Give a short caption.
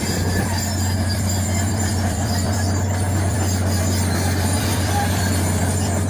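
Tracked crawler tractor pulling a deep plough through dry soil under load: a steady, loud diesel drone with a high metallic squeal from the steel tracks running over it.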